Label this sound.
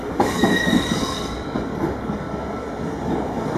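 train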